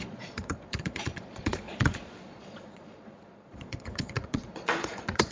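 Typing on a computer keyboard: a quick run of key clicks, a pause of about a second and a half midway, then another run of clicks.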